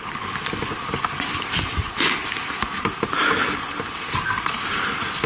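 Skis crunching and creaking on snow in slow, irregular steps, with scattered clicks and rustling.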